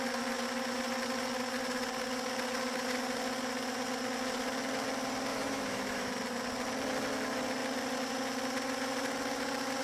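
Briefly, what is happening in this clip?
Brushless motors and propellers of a 6-inch FPV quadcopter whining steadily in flight, heard through its onboard camera.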